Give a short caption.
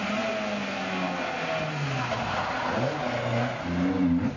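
Mk1 Ford Escort rally car's engine revving hard as it approaches, its pitch rising and falling through gear changes.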